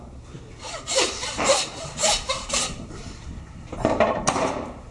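Butcher's hand bone saw rasping back and forth through lamb bone: four quick strokes about two a second, then one longer stroke about four seconds in.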